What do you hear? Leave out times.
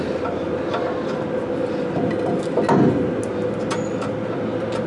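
Scattered metal clicks, clanks and knocks as the front disc brake caliper of a 1995 Ford F-250 is worked loose and pulled off the rotor.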